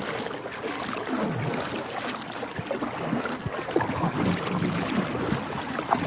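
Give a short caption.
Sit-on-top kayak being paddled: water splashing and trickling off the paddle and lapping against the plastic hull in a steady wash.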